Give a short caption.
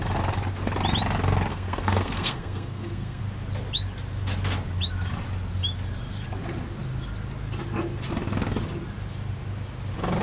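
Small aviary finches and waxbills chirping.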